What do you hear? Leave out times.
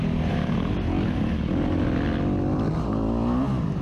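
Dirt bike engine running hard, its pitch rising and falling again and again as the throttle is opened and closed through off-road terrain.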